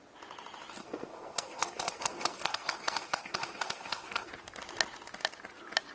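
Airsoft guns firing: a quiet, irregular clatter of sharp clicks and pops, sparse at first and dense from about one and a half seconds in.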